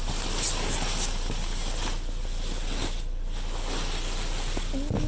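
Rustling, hissing handling noise with a few faint clicks. Near the end comes one sharp knock that rings briefly.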